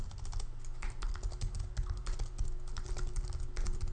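Typing on a computer keyboard: a quick, uneven run of keystrokes entering a web address, with a faint steady hum behind it.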